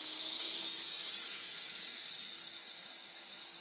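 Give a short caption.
Esky Belt CP V2 electric RC helicopter spooling up.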